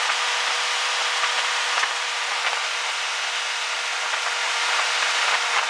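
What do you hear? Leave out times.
Steady rush of wind and water heard from the back of a tow boat at barefoot-skiing speed, with the boat's engine humming underneath.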